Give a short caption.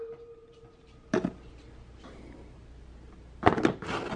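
Small plastic jars clicking and knocking against each other and the cardboard as they are packed into a small cardboard box, with stretches of cardboard and paper rustling.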